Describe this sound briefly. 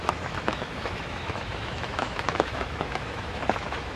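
Steady rain falling on foliage, with frequent sharp taps of drops striking leaves.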